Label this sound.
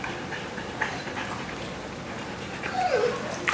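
dog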